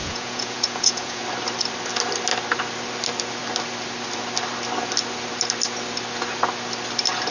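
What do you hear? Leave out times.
Scattered light clicks and ticks of a small screwdriver turning the four screws into the metal cover of a string trimmer's diaphragm carburetor, with small metal parts tapping as they are handled.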